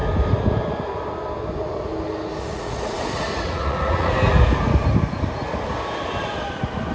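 An Øresundståg electric multiple unit running past along the platform: a steady rumble of wheels on rail, with faint steady whining tones and a brief hiss about two and a half seconds in.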